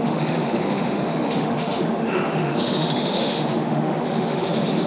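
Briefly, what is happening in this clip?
Steady road-traffic rumble with the lowest bass filtered out, and birds calling over it with many short high chirps and calls scattered throughout.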